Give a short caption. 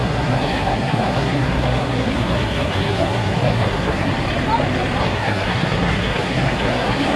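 Several diesel farm tractors running at low speed as they roll past in a slow line, a steady low engine sound, mixed with the voices of a crowd of onlookers.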